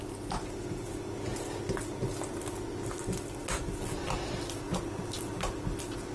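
Hands rolling soft, butter-coated yeast dough into ropes on a silicone pastry mat: scattered soft sticky slaps and clicks, the sharpest about three and a half seconds in, over a steady low hum.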